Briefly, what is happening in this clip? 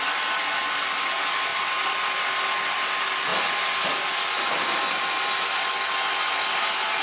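Industrial band saw machine running steadily through a cut, a continuous hissing, rasping noise with a faint steady tone underneath.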